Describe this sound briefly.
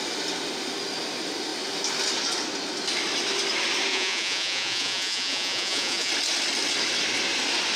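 Cat 0.45 m³ hydraulic backhoe running while its magnet crusher attachment grabs and loads balled scrap rebar among concrete rubble.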